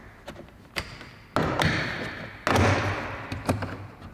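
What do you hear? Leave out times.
Plastic interior door trim being pried and pulled off the door panel.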